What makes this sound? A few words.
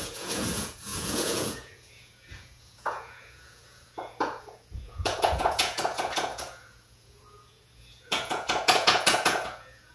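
paint roller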